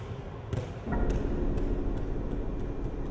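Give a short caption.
A basketball bouncing on a hardwood gym floor.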